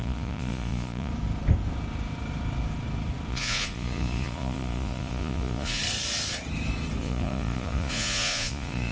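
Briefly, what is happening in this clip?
Three short bursts of pressurized hiss.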